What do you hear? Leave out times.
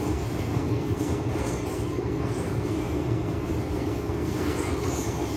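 Metro-Cammell DC electric multiple unit train heard from inside the car while running at speed. Its wheels and motors make a steady, unbroken rumble.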